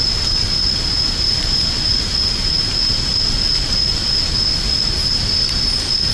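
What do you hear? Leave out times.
Rainforest insects at night, crickets or similar, making a steady, high-pitched pulsing trill over a low background hiss.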